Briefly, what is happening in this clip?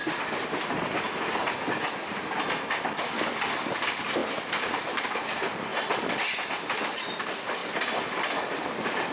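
Wheels of electric multiple-unit suburban trains running over rail joints and points, heard from aboard the moving train. The sound is a loud, continuous clickety-clack and rattle of wheels on track.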